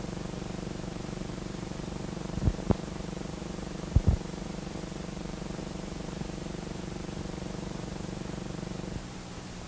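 Steady low hum with a fine buzz, the surface noise of an old film soundtrack, broken by two sharp pops about two and a half seconds in and two more a second and a half later. Near the end the hum drops to a quieter, plainer tone.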